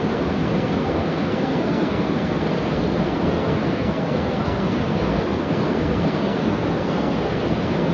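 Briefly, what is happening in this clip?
Steady rushing of a shallow mountain river running over stones.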